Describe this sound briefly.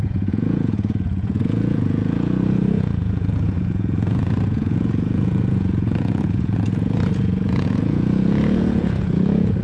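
Mikilon MZK 250 four-stroke enduro motorcycle riding off-road, its engine running steadily and rising and falling in pitch with the throttle, with frequent clattering knocks over rough ground.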